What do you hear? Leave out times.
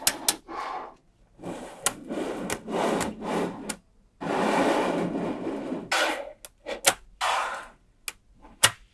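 Small magnetic balls clicking and snapping together, with stretches of rattling, scraping noise as bars of magnetic balls are slid and pressed into place on a tabletop.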